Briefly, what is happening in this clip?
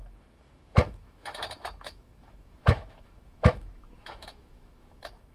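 Husqvarna 181 SE chainsaw's recoil starter being pulled slowly against heavy compression: five sharp clacks spread out irregularly.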